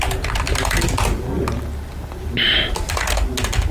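Computer keyboard typing: quick runs of keystrokes, a short lull in the middle, then more keystrokes. A brief hiss comes about two and a half seconds in.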